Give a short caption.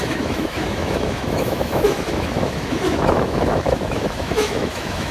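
Freight train of coal gondola cars rolling past close by: steady rumble of steel wheels on the rails, with repeated clacks and louder surges as the wheel sets pass.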